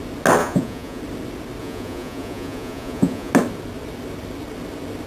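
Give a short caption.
A small toy mouse on a string tapping and bouncing on wooden stair treads.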